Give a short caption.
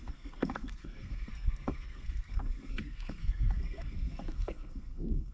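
Choppy water slapping and lapping against a Hobie Compass pedal kayak's hull in irregular splashes over a low rumble.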